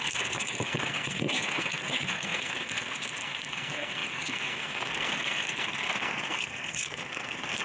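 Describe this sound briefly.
Papery garlic skins crackling and cloves clicking on a wooden cutting board as garlic is peeled by hand, with many quick crackles over a steady hiss.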